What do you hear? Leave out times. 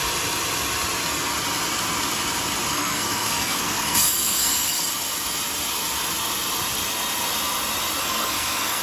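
Band sawmill running, its blade cutting steadily along a large teak beam.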